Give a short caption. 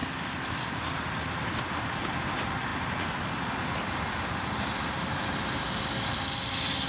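Rimfire 2400 kV brushless electric motor spinning the propeller of an RC snowmobile: a steady buzzing whine with several tones that shift a little in pitch as the throttle changes.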